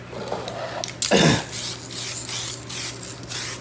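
Aerosol spray can of clear coat spraying over a chrome-effect painted part. There is a loud first burst about one and a half seconds in, then short hissing bursts, about three a second.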